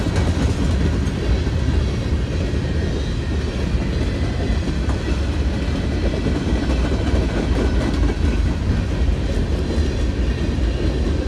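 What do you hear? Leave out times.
Freight train of open-top hopper cars rolling past close by: steel wheels running on the rails in a deep, steady rolling noise, with the clickety-clack of wheels over the rail joints.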